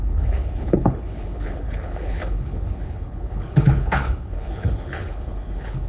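Handling noises in a small room as a hi-vis vest is put on and a hard hat picked up: clothing rustles and small clicks, with two sharper knocks, the first about half a second in and the louder about three and a half seconds in, over a steady low rumble.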